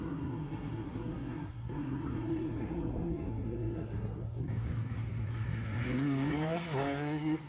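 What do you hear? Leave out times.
Dirt bike engine pulling away under throttle, its note holding steady and briefly dipping at each of several gear changes.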